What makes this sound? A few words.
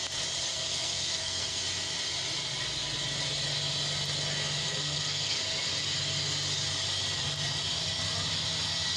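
cutting machine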